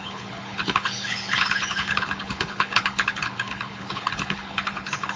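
Fast typing on an AULA F2088 mechanical keyboard: a rapid, uneven clatter of key clicks that starts about a second in, over a faint steady hum.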